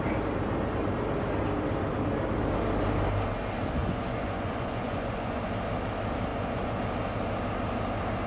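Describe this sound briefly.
Class 43 HST power cars' MTU diesel engines running.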